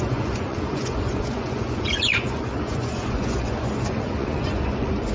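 A small finch gives one short, loud call that falls in pitch about one and a half seconds in, while it is being caught by hand in a wire cage. A low steady hum runs underneath.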